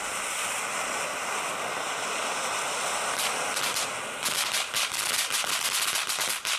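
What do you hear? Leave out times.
Two Lesli Vegas Volcano ground fountains burning, each with 7.5 g of pyrotechnic composition.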